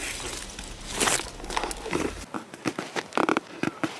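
Rustling and crackling of leaves and twigs in undergrowth, with scattered small clicks and a louder burst of rustle near the end.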